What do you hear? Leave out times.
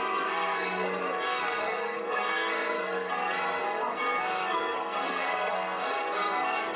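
Church bells ringing in a long, continuous peal.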